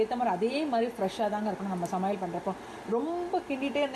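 A woman talking over the faint sizzle of chopped onions frying in oil in a pan.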